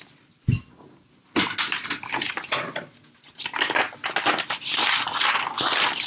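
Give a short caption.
Pages of a large picture book being handled and turned.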